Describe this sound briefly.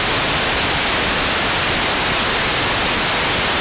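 Loud, steady static hiss with no tones or changes: the empty audio channel of an analog FPV video receiver.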